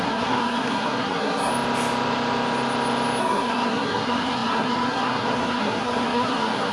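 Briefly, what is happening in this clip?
Steady, unchanging drone of running aircraft machinery beside a parked C-130J, a constant mid-pitched tone layered over a lower hum.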